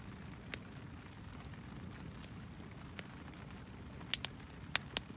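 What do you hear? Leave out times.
Steady hard rain on a plastic-sheeted shelter and a wood fire burning.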